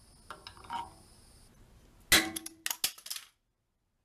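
Pops-A-Dent glue-pull tool working on a Suzuki SV650's steel fuel tank: a few light plastic clicks as the bridge is tightened, then the hot-glued pull tab lets go of the tank with one sharp clang and a brief ring, followed by a quick rattle of clicks. The sound then cuts out to silence.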